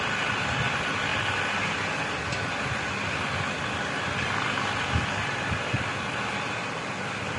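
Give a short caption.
Universal 640 DTC tractor's diesel engine running steadily under load while pulling a plough, as a continuous even drone mixed with outdoor noise.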